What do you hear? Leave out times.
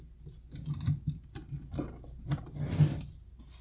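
Handling noise from two 12 V sealed lead-acid batteries being pushed and slid together into a battery pack: hard plastic cases rubbing, scraping and knocking.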